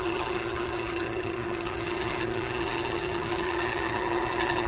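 Small metal lathe running with a steady hum while a hand-held knurling tool's two serrated wheels press a cross-hatch pattern into a turning brass tube, with a few faint ticks of the wheels on the metal.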